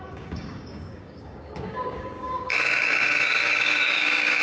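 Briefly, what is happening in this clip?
Gym scoreboard buzzer.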